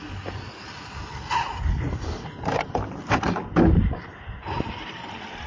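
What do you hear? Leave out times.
Several short knocks and clatter of a radio-controlled car's plastic body and chassis being handled on asphalt.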